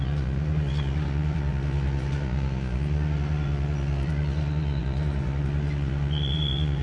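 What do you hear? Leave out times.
Steady low drone of a moored ship's engine running at an even speed, with a few short high chirps now and then.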